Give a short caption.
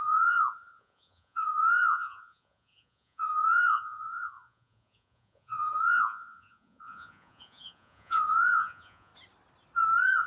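A bird calls over and over.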